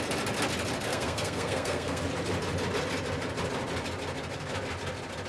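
Front-loading washing machine on its spin cycle: a steady motor hum under fast, continuous rattling and banging as the unsecured machine jumps about on the floor. The clatter fades away near the end.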